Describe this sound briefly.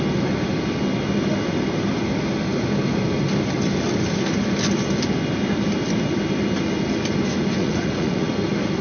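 Steady cabin noise inside a Boeing 737-900ER taxiing, its CFM56-7B engines at idle: an even rush of air with a low hum and faint high whines.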